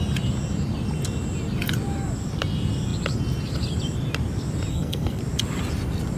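Rural outdoor ambience: a steady low rumble with faint bird chirps and an on-off high insect tone. A few sharp clicks and smacks of mouth noise come from eating the spicy mashed guava, the loudest about one and a half, two and a half and five and a half seconds in.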